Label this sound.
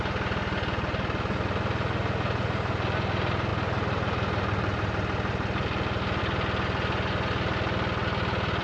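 tractor engine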